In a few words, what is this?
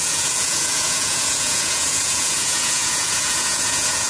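frying burger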